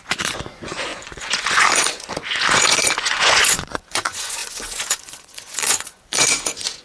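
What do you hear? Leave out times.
Aluminium dog tags in small plastic bags, with bead chains, tipped out of a cardboard box and handled: irregular crinkling of plastic and scraping of cardboard, mixed with light metallic clinks and jingles of tags and chains.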